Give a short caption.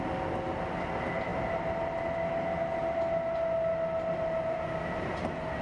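Kintetsu 1021 series electric train running, heard from inside the car.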